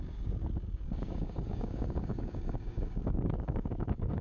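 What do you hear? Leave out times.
Wind buffeting the microphone on a moving TVS XL moped, with the moped's small engine running underneath.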